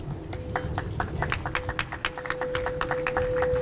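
Scattered handclaps from a small group: a few people clapping unevenly for about three seconds, with a faint steady tone underneath.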